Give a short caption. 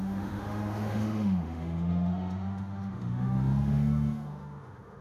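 Ferrari F8 Tributo's twin-turbo V8 accelerating.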